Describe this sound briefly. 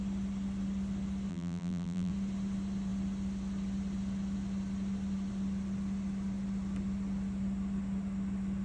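A machine running with a steady, unchanging low hum.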